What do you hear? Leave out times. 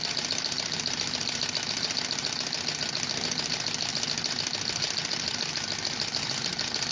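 Small model Stirling engine, with a graphite piston in a brass cylinder and fired by an alcohol burner, running at a steady speed: a fast, even mechanical ticking of its piston and linkage as it turns the helicopter rotor slowly.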